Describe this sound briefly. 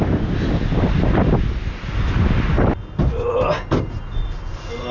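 Wind buffeting the microphone.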